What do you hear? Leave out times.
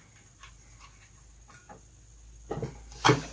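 Small wooden dowel pieces rubbed on sandpaper to clean up their cut ends.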